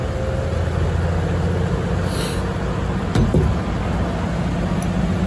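Two quick, sharp clinks a little past halfway, from a white ceramic pour-over dripper being set down on a hard surface after brewing, over a steady low rumble.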